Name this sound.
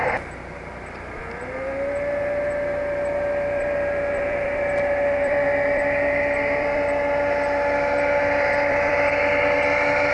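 snowmobile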